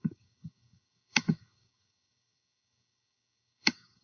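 A handful of short, sharp computer mouse clicks: two in the first second, a close pair about one and a half seconds in, and one near the end, with dead silence between.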